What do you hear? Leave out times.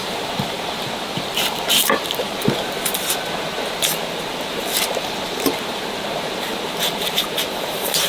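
Knife chopping an onion on a wooden cutting board.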